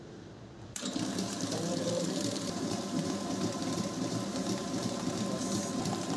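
Commercial planetary food mixer starting up suddenly about a second in, then running steadily, its wire whisk beating sponge cake batter in the steel bowl.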